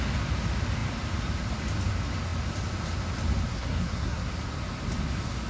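Inside a city bus on the move: steady engine and road rumble heard from the passenger cabin.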